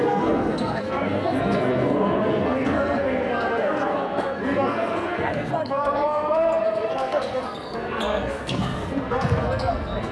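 A basketball bouncing on a hardwood gym floor during play, among indistinct voices of players and spectators, echoing in a large gym.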